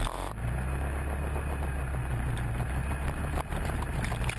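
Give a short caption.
Can-Am ATV's 1000 cc V-twin engine running with the revs rising and falling.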